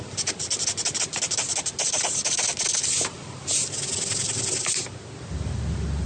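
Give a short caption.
Graphite pencil shading on sketchbook paper: runs of quick, scratchy strokes with short pauses between them.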